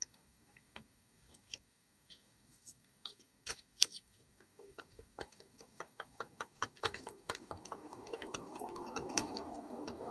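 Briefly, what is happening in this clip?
Plastic scraper working old gasket material off the engine case: a run of sharp, irregular clicks and ticks.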